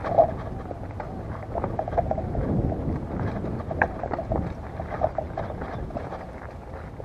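Mountain bike rolling over a rocky dirt path: tyres crunching on stones, with the bike knocking and rattling at irregular moments over the bumps, under a rough rumble of ground and wind noise.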